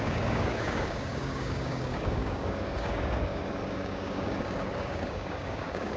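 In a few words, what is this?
ATV engine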